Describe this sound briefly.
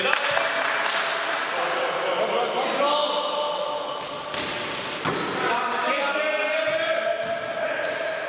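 A basketball bouncing on a sports-hall court during live play, with players' voices and movement on the court, echoing in the hall.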